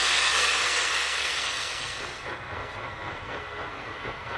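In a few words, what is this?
steam locomotive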